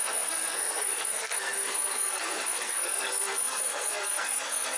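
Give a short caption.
Milling machine running a multi-tooth form cutter through a worm-gear blank: a steady cutting and machine noise with a quick, even pulsing and a thin high whine throughout.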